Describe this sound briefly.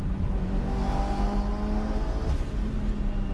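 Mitsubishi Lancer Evo VIII's turbocharged four-cylinder engine heard from inside the cabin.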